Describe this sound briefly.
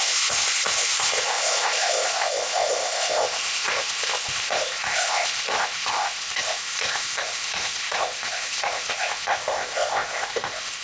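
Chopped garlic and chili flakes sizzling and bubbling in sauce in a frying pan, with a spatula stirring, scraping and clicking against the pan many times.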